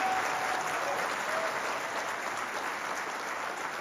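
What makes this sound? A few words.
audience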